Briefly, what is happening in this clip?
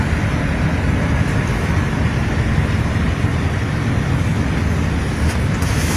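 Steady low rumbling background noise, even in level throughout, with a few faint ticks.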